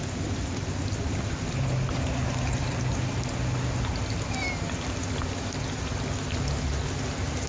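Charcoal fire burning under a cooking grill: a soft steady hiss with scattered small crackles and ticks.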